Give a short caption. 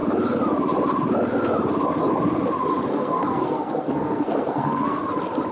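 1989 Honda Transalp's V-twin engine running at low revs as the bike creeps forward, with a high whine that wavers up and down as the throttle is worked.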